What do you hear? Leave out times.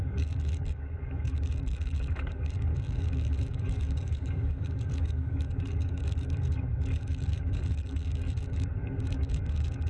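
Steady low rumble of wind and road vibration picked up by a handlebar-mounted GoPro Hero on a moving road bicycle, with car traffic on the road.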